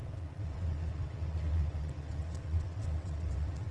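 A steady low rumble in the background, with faint, irregular scratches of a block of cheese being rubbed across a small handheld metal grater.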